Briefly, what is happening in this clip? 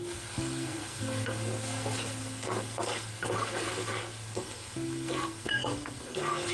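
Sugar moistened with a splash of water sizzling in a hot nonstick kadhai while a wooden spatula stirs and scrapes it around the pan.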